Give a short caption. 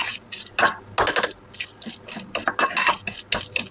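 Metal fork mashing boiled egg yolks with mustard in a ceramic bowl: the tines scrape and tap against the bowl in quick, irregular strokes.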